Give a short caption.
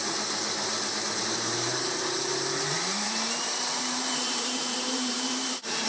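Countertop blender running, blending a smoothie.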